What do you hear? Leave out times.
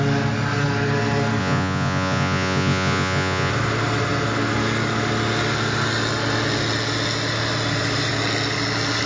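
John Deere 7400 self-propelled forage harvester chopping grass silage: its diesel engine runs steadily under load with a high whine above the drone, together with the tractor pulling the silage trailer alongside.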